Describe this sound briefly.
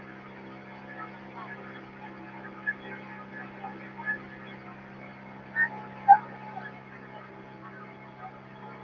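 Steady low drone of a small boat's motor under way, heard faintly through a narrow, muffled live-stream sound.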